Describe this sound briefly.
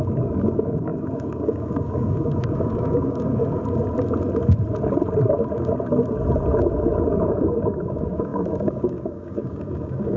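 Muffled underwater rumble and gurgling of water and air bubbles from the sea-walker helmets' air supply, heard underwater.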